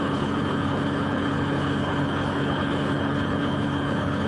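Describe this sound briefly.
Rotax 912 flat-four engine and propeller of a BushCaddy R-80 ultralight floatplane running at a steady drone in flight, heard from inside the cockpit.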